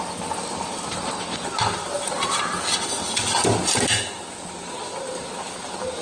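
A wire-mesh skimmer clicking and clattering against a metal kadai and a ceramic plate as fried fish pieces are lifted out and tipped onto the plate. There is a sharp click about one and a half seconds in and a short burst of clatter around four seconds, over a low steady hiss.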